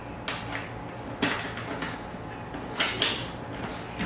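A few short clicks and scrapes as the visor clip is fitted and twisted into the side mount of a Ruroc Atlas 2.0 motorcycle helmet, the two sounds near the end coming close together.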